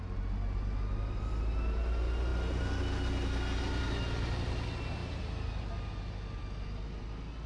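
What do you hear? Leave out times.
A double-decker bus driving past close by, over a background of road traffic.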